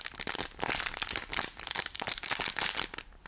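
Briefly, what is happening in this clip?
Dense crackling, crinkling noise in long phrase-like runs broken by brief pauses. It serves as the voice of a monster puppet whose words are given only as subtitles.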